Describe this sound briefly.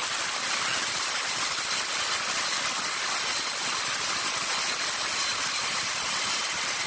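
Jet engine running with a steady rushing noise and a thin high whine.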